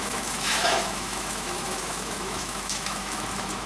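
Pot of chicken soup at the boil, a soft steady bubbling hiss, as homemade egg noodles are dropped into it, with a couple of faint ticks near the end.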